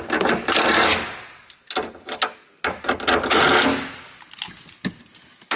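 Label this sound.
power drill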